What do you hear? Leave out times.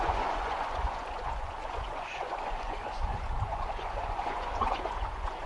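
Seawater lapping and sloshing against shoreline rocks.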